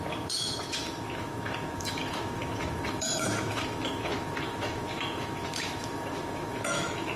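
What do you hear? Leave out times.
Close-miked eating: metal chopsticks clicking and tapping against stainless steel trays and a bowl, with chewing in between.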